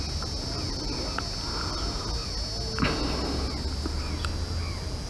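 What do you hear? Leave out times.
Outdoor ambience.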